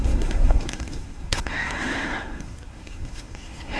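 Fingernails tapping on a laptop keyboard: a scatter of small, irregular clicks, with one sharper click about one and a half seconds in followed by a brief rustle.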